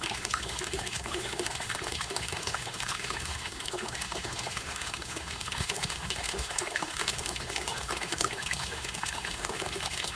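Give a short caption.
Steady trickle and splash of water running into a small koi pond.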